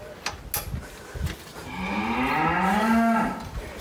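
Cattle mooing: one long moo starting about two seconds in. Near the start, a couple of sharp metallic clicks.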